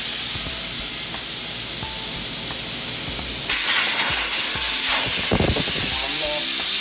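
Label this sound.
compressed air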